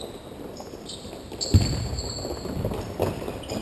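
Futsal ball struck hard on an indoor court, one sharp knock a little under halfway through, followed by softer thuds of play and short high squeaks of shoes on the court floor.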